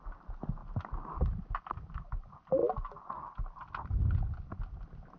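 Underwater ambience heard through a camera's waterproof housing: low surging rumbles of water moving against the housing, with many scattered clicks and crackles and a short squeak about halfway through.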